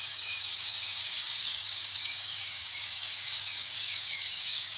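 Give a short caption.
Marinated prawns deep-frying in hot oil.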